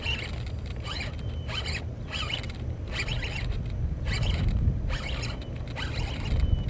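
Baitcasting reel being cranked to reel in a hooked largemouth bass, giving a dry whirring in short bursts, about one and a half a second, turn by turn.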